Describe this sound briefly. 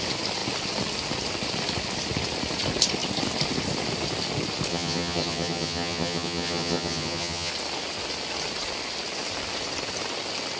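Heavy rain falling steadily, splashing on wet ground and running off roof edges.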